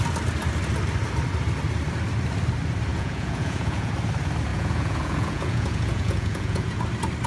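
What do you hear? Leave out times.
A column of classic motorcycles and scooters riding past one after another, their engines running steadily in an overlapping drone.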